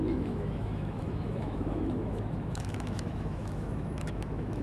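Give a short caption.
Feral pigeons cooing.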